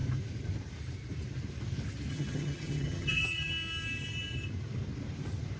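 Low cabin rumble of a Suzuki hatchback driving on a rough mountain road, with a car horn honking once, held for about a second and a half midway through.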